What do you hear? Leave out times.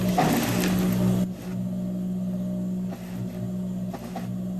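Industrial straight-stitch sewing machine sewing through denim at a side seam.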